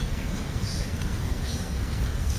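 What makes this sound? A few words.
bird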